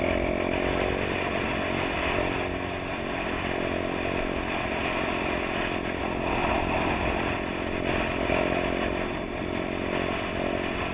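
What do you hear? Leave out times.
Honda Dax moped's small four-stroke single-cylinder engine running under way.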